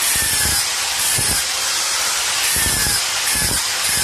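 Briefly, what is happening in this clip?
Angle grinder grinding a steel punch clamped in a vise.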